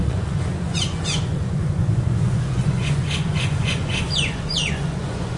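Common myna calling: sharp whistles that drop steeply in pitch, a pair about a second in and another pair near the end, with a quick run of short repeated notes between them. A steady low hum runs underneath.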